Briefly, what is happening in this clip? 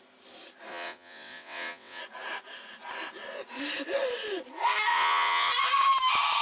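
Audio played backwards: a few sharp clicks and a run of rasping, breathy noises.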